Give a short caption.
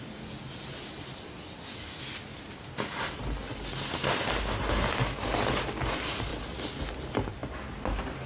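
Clumps of dyed baking soda crushed and crumbled in the hands.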